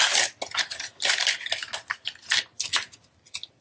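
Paper banknotes rustling and crinkling in several short bursts as they are handled and slid in and out of clear plastic binder envelopes. The loudest burst comes right at the start.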